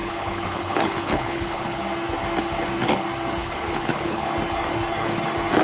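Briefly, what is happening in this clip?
Electric hand mixer running steadily, its beaters whipping egg whites and sugar into meringue, with a few sharp clicks as the beaters knock against the plastic bowl.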